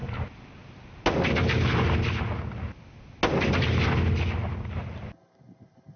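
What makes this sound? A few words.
rifle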